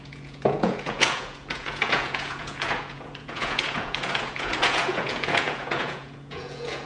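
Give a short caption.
Clear plastic packaging crinkling and clicking as pillar candles are pulled out of it and a cardboard box is handled.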